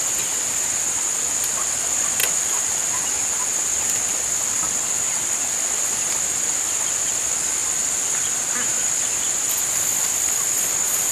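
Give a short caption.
Steady high-pitched drone of forest insects.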